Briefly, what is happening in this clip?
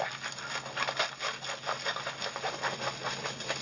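Plastic-film-covered diamond painting canvas crinkling and crackling as it is rolled back the opposite way to flatten it, a dense run of irregular crackles.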